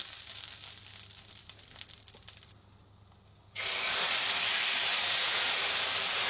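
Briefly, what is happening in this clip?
Food frying and sizzling in a pan.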